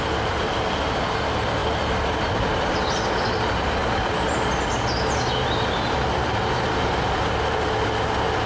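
Class 150 diesel multiple unit idling in the station, a steady diesel rumble and hum with no change in engine speed. A few short high chirps sound around the middle.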